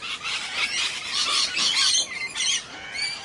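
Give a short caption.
A flock of plum-headed parakeets chattering: a dense, continuous mix of shrill, high calls and squawks overlapping one another, with a few brief lulls.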